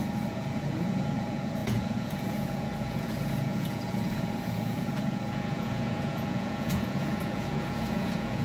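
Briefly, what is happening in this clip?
A steady background hum with a thin steady whine in it, like a fan or appliance running in the room.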